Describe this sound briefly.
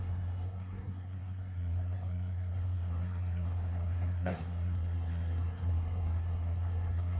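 Diesel engines of a dump truck and a small Komatsu D20P bulldozer running steadily with a strong low hum, as the truck tips its load of soil and rock.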